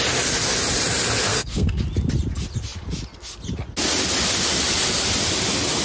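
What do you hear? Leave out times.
Pressure washer's jet of water spraying onto car body panels, a steady hiss.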